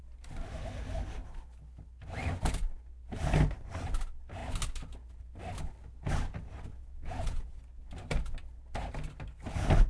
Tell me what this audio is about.
Push-up blinds on a window being open and shut, occasionally rattling against the frame
blind, blinds, rattle, window, pane, open, clatter